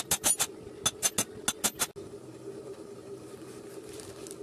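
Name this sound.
metal parts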